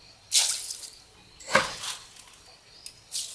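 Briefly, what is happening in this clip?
Sticky rice grains being scooped with a small bowl from a metal basin and poured into a basin of dye water: a series of short, faint rustles and splashes.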